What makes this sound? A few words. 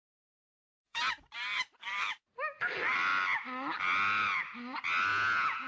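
zebra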